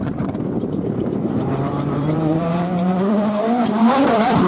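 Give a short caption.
Ford Puma Rally1 WRC car's 1.6-litre turbocharged four-cylinder engine running hard on a gravel stage. Its revs rise and fall again and again through gear changes and braking, and it swells loudest several times as it passes close.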